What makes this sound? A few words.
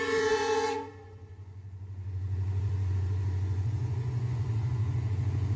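diesel locomotive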